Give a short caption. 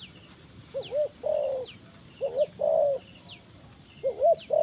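Spotted dove cooing.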